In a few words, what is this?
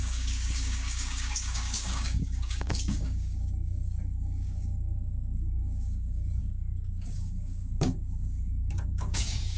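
sink faucet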